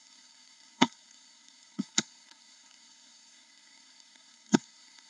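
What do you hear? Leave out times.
Computer mouse clicks.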